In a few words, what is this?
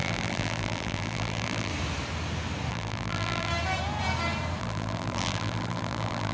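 traffic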